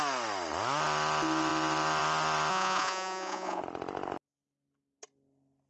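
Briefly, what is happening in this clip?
Poulan Micro XXV two-stroke chainsaw making test cuts through dry, rock-hard locust.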